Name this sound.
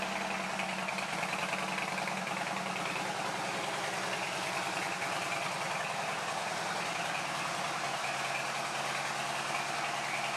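motorcycle engine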